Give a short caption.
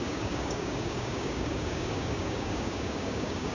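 Whitewater of the Partnach river rushing steadily through the narrow rock gorge.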